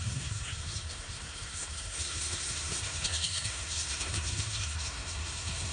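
Aerosol carburettor cleaner spraying in one long continuous hiss into a scooter's fuel-injection throttle body, flushing out carbon deposits; the hiss grows stronger about one and a half seconds in.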